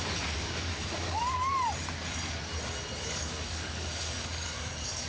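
Empty covered hopper cars of a freight train rolling slowly past on their wheels, a steady low rumble. About a second in there is a brief squeal that rises and falls.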